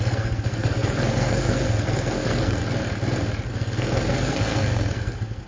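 Scooter engine running on a newly fitted KLX-type carburetor, with the throttle worked by hand at the carburetor. The revs rise gradually and drop back promptly to a steady idle, the sign of a carburetor that is not hanging at high revs.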